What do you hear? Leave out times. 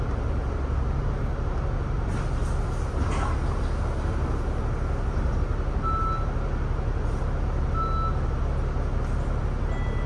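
Double-decker bus's engine and drivetrain heard from on board.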